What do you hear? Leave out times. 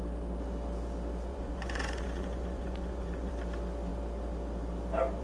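Model trains running on the layout: a steady whir of small electric motors and wheels on the track over a low hum.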